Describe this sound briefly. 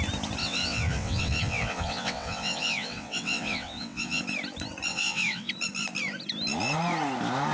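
Young birds of prey cheeping.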